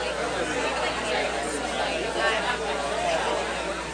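A roomful of people talking at once in pairs and small groups: overlapping, indistinct conversation chatter.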